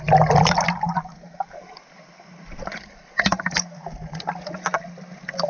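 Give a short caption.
River water sloshing, splashing and gurgling against an action camera held at the surface as it dips in and out of the water, in irregular bursts over a steady low rumble. Muffled when it goes under.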